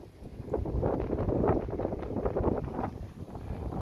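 Wind blowing across the microphone, coming in uneven gusts.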